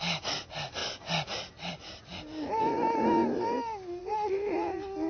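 A frightened man's quick, short breaths, about three a second, then from about three seconds in a long, wavering, high-pitched whimper.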